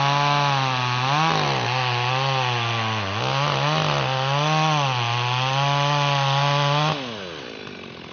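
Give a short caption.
Two-stroke chainsaw cutting through a dead chestnut log at full throttle.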